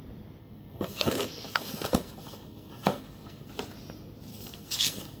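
Thin cardboard box scraping, rustling and knocking as a kitten wriggles inside it and shoves it over carpet against a wall. There is a quick run of scuffs and taps about half a second in, then a few single knocks and a short rustle.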